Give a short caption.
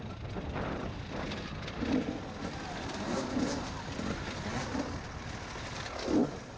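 Husqvarna enduro dirt bike engine running at low speed with the throttle blipped on and off.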